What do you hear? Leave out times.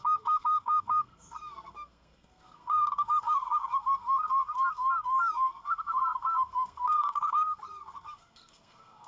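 Local zebra dove (perkutut) cooing: repeated phrases of fast, rolling staccato notes that end in a longer coo.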